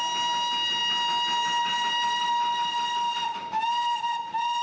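Steam whistle of a Darjeeling Himalayan Railway 'toy train' steam locomotive, one long steady blast over a hiss of steam. About three and a half seconds in it breaks into short toots.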